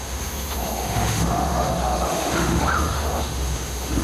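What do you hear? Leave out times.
African lions growling low and intermittently.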